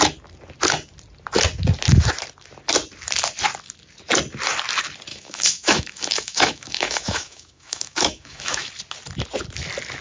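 Hands squeezing, kneading and stretching glossy slime: irregular sticky clicks and pops, some in quick runs.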